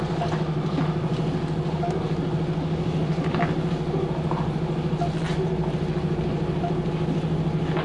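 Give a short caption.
A DAF XF lorry's diesel engine running steadily, heard from inside the cab as the truck moves slowly off.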